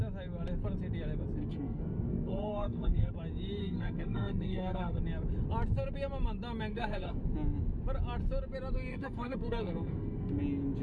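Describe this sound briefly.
Men talking inside a moving car, over the steady low rumble of road and engine noise in the cabin.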